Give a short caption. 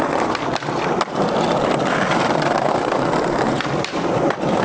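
Skateboard wheels rolling over brick paving, a steady rumble broken by several sharp clicks and knocks from the board.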